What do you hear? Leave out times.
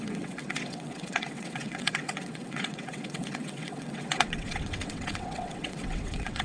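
Underwater crackle picked up by a camera on the seabed.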